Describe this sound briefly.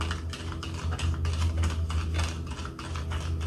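A stirring straw rattling and clicking rapidly against the inside of a plastic cup, stirring salt into water to dissolve it.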